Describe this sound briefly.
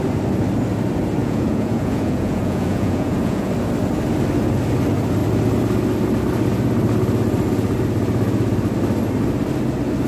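Cotton ginning machines running in a mill hall: a loud, steady mechanical drone with a constant low hum.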